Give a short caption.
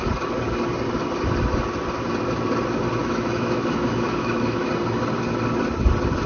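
A steady mechanical hum with several held tones, and now and then low thumps, like wind or handling on the microphone.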